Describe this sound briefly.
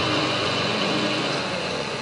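John Deere Z425 zero-turn mower's engine running steadily at speed.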